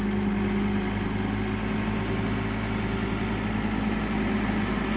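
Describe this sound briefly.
John Deere compact track loader's diesel engine running steadily as the loader works beside the pickup and lifts a bucket of dirt over the bed.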